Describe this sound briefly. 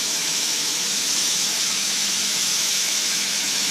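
Liquid poured into a very hot black pan on the stove.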